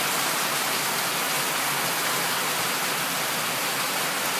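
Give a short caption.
Heavy rain falling steadily on a lawn and yard, a dense even hiss with no let-up.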